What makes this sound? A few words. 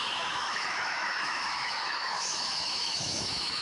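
noise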